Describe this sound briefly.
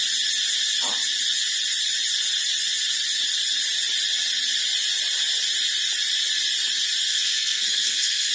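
A steady, high-pitched drone without a break, with a few faint soft clicks beneath it.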